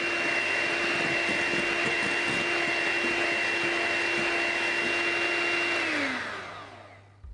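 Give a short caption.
Electric hand mixer beating egg whites and sugar into meringue in a glass bowl.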